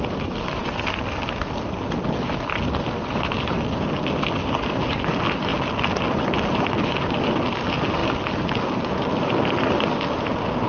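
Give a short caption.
Mountain bike rolling downhill on a rough trail: a steady rush of tyre and trail noise with scattered rattles and clicks.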